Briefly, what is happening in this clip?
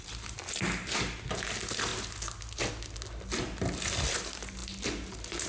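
Hands kneading and squeezing floam (slime packed with small foam beads): irregular crackles and pops coming in clusters as the beads and sticky slime are pressed and pulled apart.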